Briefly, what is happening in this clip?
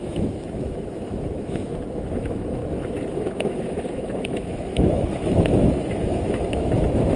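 Longboard wheels rolling over rough asphalt with wind buffeting the microphone, a low rumble that grows steadily louder as the board picks up speed downhill, with a few light clicks from cracks in the road.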